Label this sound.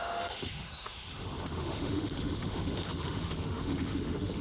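boat motor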